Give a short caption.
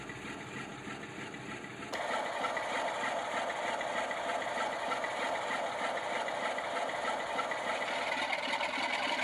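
Recorded Class 47 diesel locomotive engine sound (Sulzer twin-bank diesel) played by a DCC sound decoder through a small model-railway speaker.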